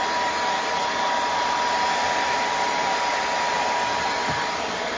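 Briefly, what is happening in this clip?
Handheld hair dryer blowing steadily on a dog's wet coat, a constant rush of air with a thin steady whine running through it.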